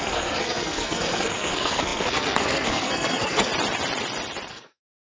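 Heavy rain pouring onto pavement and standing water, with a shoe splashing through the water; the sound cuts off suddenly about four and a half seconds in.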